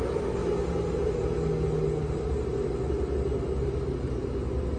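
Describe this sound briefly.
Steady machine whir and low hum from the power equipment drawing about 23.7 amps from an LG18650-MH1 40-cell scooter battery pack during a discharge test.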